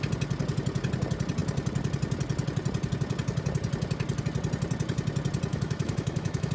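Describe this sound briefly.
Outrigger fishing boat's engine running steadily under way, a fast, even pulsing beat that does not change.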